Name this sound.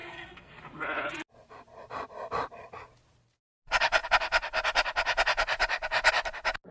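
animals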